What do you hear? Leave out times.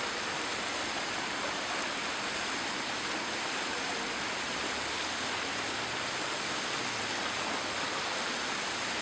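Fountain jets spraying and splashing into a shallow pool: a steady rush of falling water.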